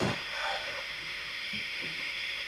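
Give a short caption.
Light knocks and clatter of hard plastic toy-kitchen pieces being handled.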